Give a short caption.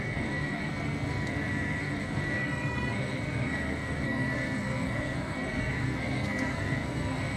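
A plastic pelletizing line (conveyor, extruders and strand pelletizer) running under power.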